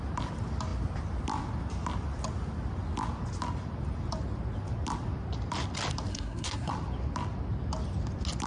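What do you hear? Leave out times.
A squirrel cracking and gnawing peanut shells and rummaging through in-shell peanuts in a plastic tray.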